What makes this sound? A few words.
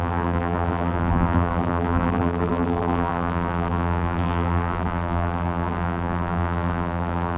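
ambient noise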